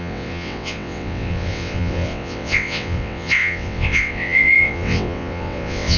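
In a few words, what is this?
puppy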